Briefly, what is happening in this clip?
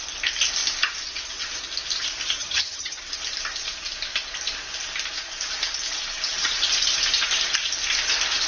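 Salmon patties frying in hot oil in a pan over medium-high heat: a steady sizzle full of fine crackling.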